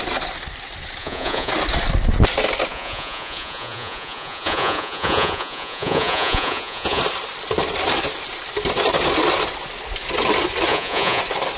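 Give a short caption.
Creek gravel and water being washed through a classifier screen onto a gold sluice box: water splashing and pouring in uneven rushes, with sharp clinks and rattles of small stones.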